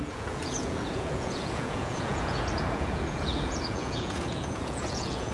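Outdoor ambience: a steady low rumble with faint, short high chirps scattered through it.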